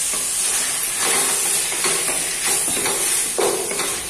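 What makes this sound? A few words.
frying food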